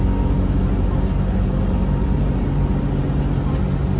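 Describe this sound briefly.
Steady cabin noise inside an Airbus A321neo in climb.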